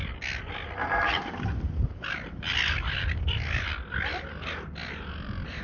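A flock of silver gulls squawking over one another as they squabble for food, short, harsh, rasping calls coming thick and fast. A low wind rumble on the microphone runs underneath.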